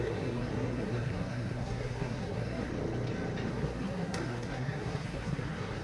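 Small fishing boat's engine running steadily under a wash of wind and sea noise, with one sharp knock about four seconds in.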